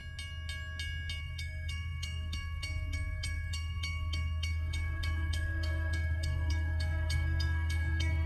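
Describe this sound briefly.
Train approaching, its low rumble growing steadily louder.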